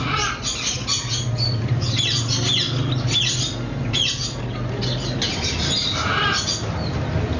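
Caged birds squawking and calling, many short, shrill calls in quick succession, over a steady low hum that stops about two thirds of the way through.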